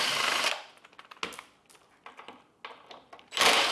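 Cordless power driver spinning out the mounting bolts under a motorcycle's tail section in two short bursts, one near the start and one near the end, with small metallic clicks of the bit and bolts in between.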